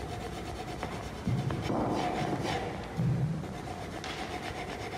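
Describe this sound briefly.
Graphite pencil shading on paper on a drawing board.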